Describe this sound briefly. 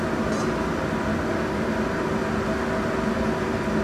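Steady whirring hum of a fan motor running.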